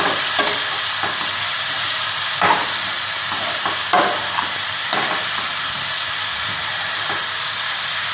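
Mushrooms sizzling steadily in oil in a nonstick frying pan while a metal spatula stirs them. The spatula knocks against the pan a few times, loudest about two and a half and four seconds in.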